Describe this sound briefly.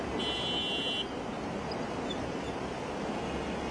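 Heavy rain and street traffic, a steady wash of noise from rain and tyres on a waterlogged road.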